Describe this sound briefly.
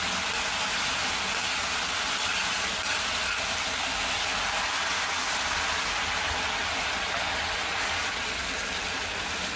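Chicken pieces sizzling as they fry in a pan, with a few light clicks of the stirring utensil against the pan.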